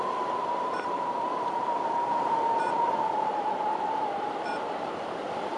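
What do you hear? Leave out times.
Wind rushing over the camera on a hang glider in flight.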